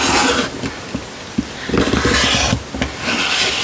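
Rotary cutter rolling along the edge of an acrylic quilting ruler, slicing through fabric on a cutting mat: three short, crisp scraping cuts as the block is squared up.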